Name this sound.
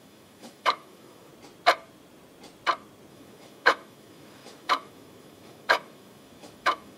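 clock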